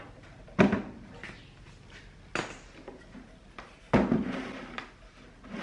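Metal case of a power amplifier set down on a wooden table with a heavy thump about half a second in, then knocked and shifted about on the wood, with the loudest thump about three and a half seconds in.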